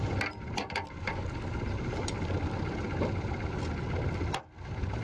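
Boat motor running with a steady low drone while a fish is brought to the boat. A few sharp knocks about half a second and a second in, and another near the end just before the sound briefly drops away.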